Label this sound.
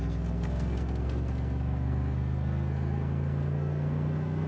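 car engine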